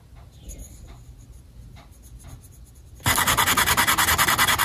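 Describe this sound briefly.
Sandpaper rasping on a wooden drill handle, worked by hand.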